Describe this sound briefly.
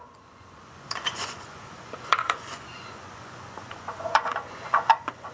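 Irregular light clicks and metal taps as an upstream oxygen sensor is turned by hand in the exhaust manifold's threaded port and its wire and plug connector are handled.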